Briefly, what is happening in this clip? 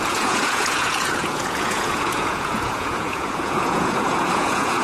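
Sea waves washing onto a sandy beach.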